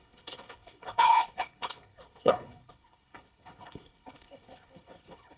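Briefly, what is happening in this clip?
Chickens clucking and pecking at scattered food.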